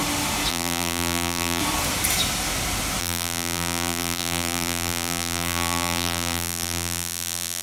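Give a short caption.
Steady machinery noise of a factory hall, with a faint on-and-off hum and light ticks.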